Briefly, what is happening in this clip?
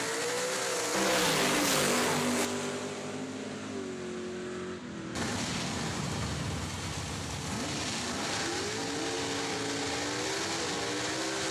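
Nostalgia Pro Stock drag cars' big V8 engines revving hard, their pitch climbing and dropping with each blip of the throttle.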